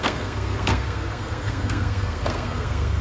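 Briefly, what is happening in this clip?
Scattered sharp clicks and knocks of the car's headlight assembly and front-end trim being handled and worked loose by hand, over a steady low hum.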